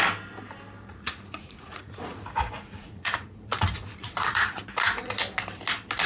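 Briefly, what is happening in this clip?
A plastic toy RC car being handled and its battery compartment opened.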